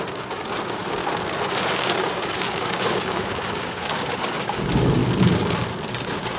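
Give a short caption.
Heavy thunderstorm rain drumming on a car's roof and windows, heard from inside the car.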